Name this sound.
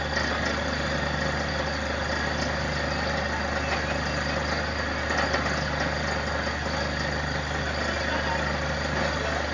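drilling rig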